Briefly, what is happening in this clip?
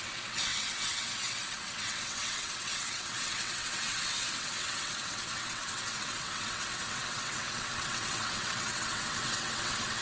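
Rice sizzling in a stainless steel frying pan as it is toasted and stirred with a spatula.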